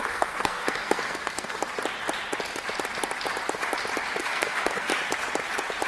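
Audience applauding, a dense steady clapping of many hands, as entrance applause while the performers walk on stage and bow.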